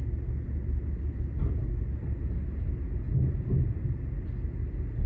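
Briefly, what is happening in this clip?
Steady low rumble of an automatic soft-touch car wash heard from inside the car's cabin.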